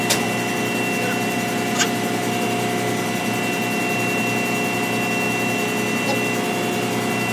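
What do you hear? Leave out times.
Steady drone of ship's engine-room machinery running, with a few steady tones over a low hum.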